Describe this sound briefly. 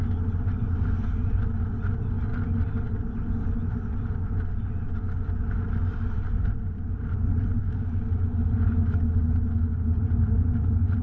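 Mercedes-Benz 280SL's straight-six engine running steadily while cruising in the open-top car, under a low rumble of wind and road noise.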